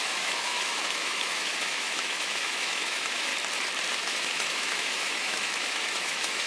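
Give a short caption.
Audience applauding steadily.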